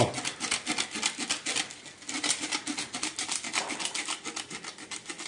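Sheet-metal shears cutting sandpaper around the edge of a sanding disc: a quick, even run of short, crisp snips, several a second.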